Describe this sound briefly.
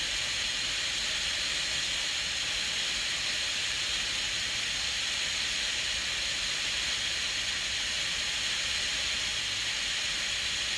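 Military helicopter in low flight, heard from on board: a steady rushing hiss of airflow and turbine.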